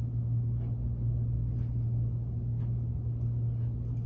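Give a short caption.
Steady low background hum in a small room, with a few faint light ticks.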